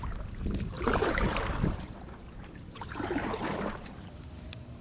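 Paddle blade dipping and pulling through the water beside an inflatable paddle board: two strokes about two seconds apart, each a swishing wash of water lasting about a second.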